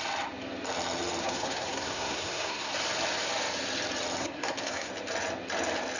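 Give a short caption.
Small wood lathe running while a turning tool cuts a spinning wooden blank: a continuous rough shaving hiss over the motor's steady hum.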